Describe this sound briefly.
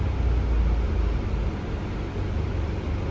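Interior ride noise of a Scania K320UB city bus: the rear-mounted Scania DC9 diesel engine and ZF automatic driveline running under way with road noise, mostly a low rumble.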